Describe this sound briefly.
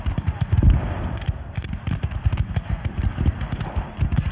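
Continuous crackle of re-enactors' black-powder muskets firing, many shots overlapping in a ragged rattle, with men's voices shouting in among it.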